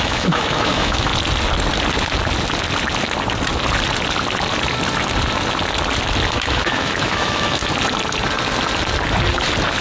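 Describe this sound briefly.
Wood campfire crackling with occasional sharp pops, under a cast-iron Dutch oven of tomato sauce simmering and sizzling over the flames.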